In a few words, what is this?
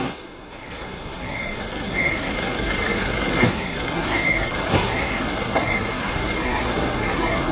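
reversing alarm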